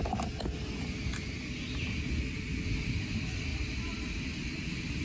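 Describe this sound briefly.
Steady outdoor wind noise with a few faint clicks.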